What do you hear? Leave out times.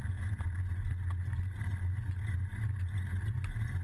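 Steady low rumble of a bicycle rolling along a road, heard through a frame-mounted GoPro: tyre and road vibration mixed with wind on the microphone, with a few faint ticks and rattles.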